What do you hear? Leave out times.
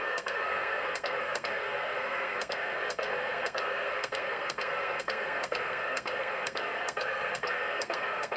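TTI TCB-660 CB radio's speaker giving steady receiver hiss on quiet channels while it is stepped through the UK FM channels by hand.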